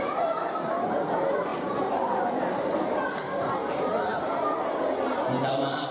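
Chatter of many people talking at once in a large hall, voices overlapping with no single clear speaker.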